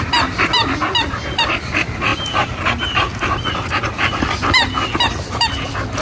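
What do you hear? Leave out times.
Dog vocal sounds.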